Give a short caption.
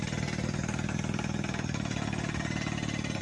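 Crawler drill rig running loudly and steadily while drilling into rock.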